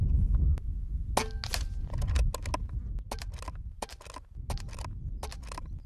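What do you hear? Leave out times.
Air Venturi Avenger .25-calibre PCP air rifle shooting a string of shots.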